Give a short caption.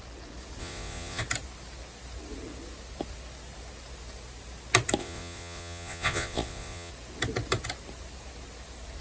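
Stylus tip tapping and clicking on a tablet's glass screen while drawing: about a dozen sharp, irregular taps, some in quick pairs.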